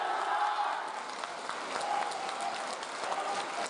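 Audience applauding steadily, with some voices over the clapping.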